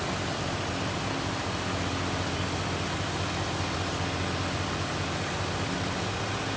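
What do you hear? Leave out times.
Volvo Penta inboard diesel engines running steadily, heard through the open engine hatch: a steady low hum under a broad rushing noise.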